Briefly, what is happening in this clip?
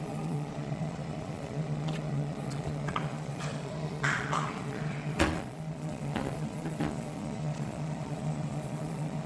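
A utensil clinking and scraping against a metal pan as shrimp are stirred and tossed, in scattered sharp knocks over a steady low hum.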